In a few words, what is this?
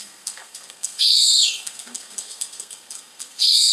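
pigeon wings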